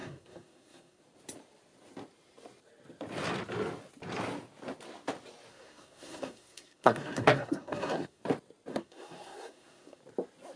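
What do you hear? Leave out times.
Clothes being rummaged through in a chest of drawers, with a drawer sliding and scattered bumps and rustles.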